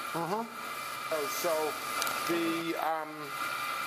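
Steady machine hum with a high, even whine from the running wood-chip boiler plant, under short bits of speech.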